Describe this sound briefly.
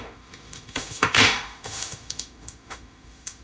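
Hands handling a Velcro strip and a bag: scattered small clicks and taps.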